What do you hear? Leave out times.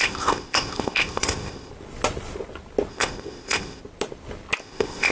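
A person chewing food with mouth clicks.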